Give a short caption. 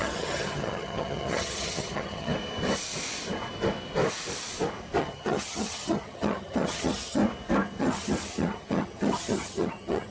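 Baldwin-built AC16 class 2-8-2 steam locomotive working past under steam. Its exhaust chuffs get quicker and louder as it goes by.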